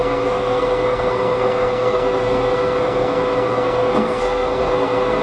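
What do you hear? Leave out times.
Drill press running with a Forstner bit boring holes in cherry wood: a steady motor hum, with the bit's cutting noise swelling in several spells as it is fed into the wood.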